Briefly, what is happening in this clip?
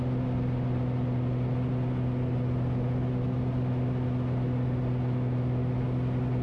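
A steady low mechanical hum at one unchanging pitch with its overtones, like a motor running at constant speed.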